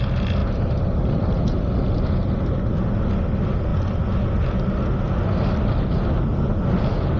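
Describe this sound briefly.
Steady wind rush and rumble on the microphone of a moving bicycle, with tyre and road noise and a few light clicks or rattles scattered through it.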